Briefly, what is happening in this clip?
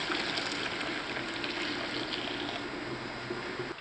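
Milk pouring in a steady stream from a stainless steel milk can into a large stainless steel bowl already holding milk.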